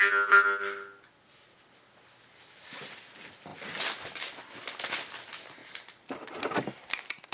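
A jaw harp twangs a droning tone with shifting overtones for about the first second, then stops. After a short pause come a few seconds of rustling and clattering handling noise as the camera is picked up and moved.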